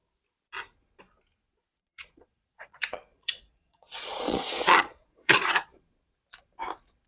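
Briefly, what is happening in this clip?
Close-miked eating of pancit noodles: chewing sounds with scattered short clicks and a few louder noisy bursts.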